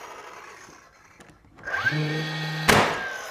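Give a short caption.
DeWalt DCN680 cordless 18-gauge brad nailer: after the whir of its motor fades and a short pause, the motor winds up with a rising whine.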